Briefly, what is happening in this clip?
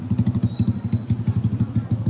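Motor scooter engine running at low speed, a fast, even putter.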